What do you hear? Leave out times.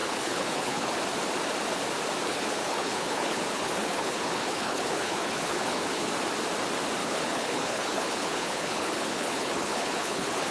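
A few faint clicks from cutlery and food handling while eating, fading out.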